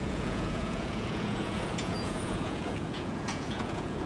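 Steady roar of a river in flood, fast turbulent water rushing without letting up, with a few faint ticks over it.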